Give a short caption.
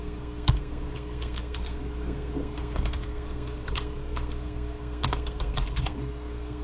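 Typing on a computer keyboard: irregular runs of keystroke clicks with short pauses, over a steady low electrical hum.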